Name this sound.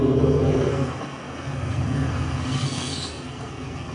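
car engine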